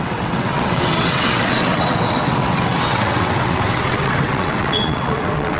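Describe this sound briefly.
Street traffic noise: a steady wash of passing vehicles on a town road.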